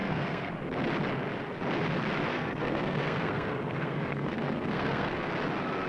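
Loud, continuous rushing roar of bomber aircraft engines on an old film soundtrack, dipping briefly about one and a half seconds in.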